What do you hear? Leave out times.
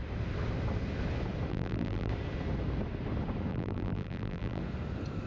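Steady wind rush on the microphone of a camera riding on a moving Honda Vision 50 moped scooter.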